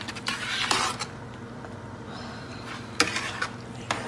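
A spoon stirring cooked macaroni into the cheese mixture: scraping and stirring for about the first second, then quieter, with a few light clicks of the spoon against the dish.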